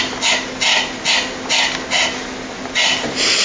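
A woman panting hard through a wide-open mouth in short, sharp breaths, about two a second. After a brief pause there is a longer breath near the end, in a belly-breathing exercise.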